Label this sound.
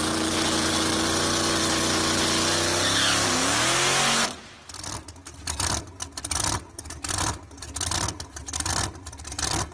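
car engine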